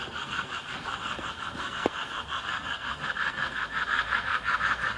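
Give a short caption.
HO-scale model freight train, a Märklin steam locomotive hauling Trix Express wagons, running along the track.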